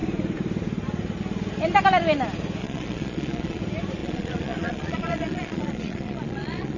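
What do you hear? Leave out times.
Busy market street: scattered voices of people over a steady low engine hum.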